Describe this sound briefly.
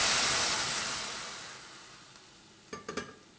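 Water poured from a steel kettle onto hot sautéed vegetables in an aluminium pressure cooker, hissing and sizzling as it hits the pan.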